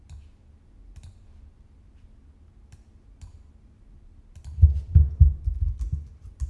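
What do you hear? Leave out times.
Computer mouse and keyboard clicks, scattered single clicks.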